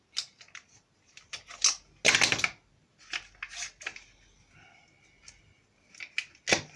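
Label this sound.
clamps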